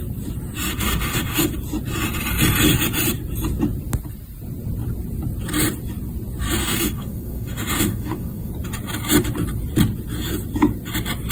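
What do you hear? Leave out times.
Steel hand chisel paring the corner of a hardwood face frame, shaving off thin curls to form a round over. It makes repeated scraping cuts of uneven length.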